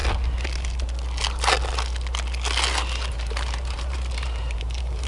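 Thin clear plastic wrapper of individually wrapped cheese slices crinkling as the slices are peeled out and laid on the burgers, a run of quick, irregular crackles.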